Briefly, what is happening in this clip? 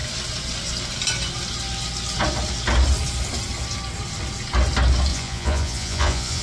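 Pork chops sizzling steadily in butter in a skillet, with repeated clicks and knocks of metal tongs and a spoon against the pan as the chops are basted and handled.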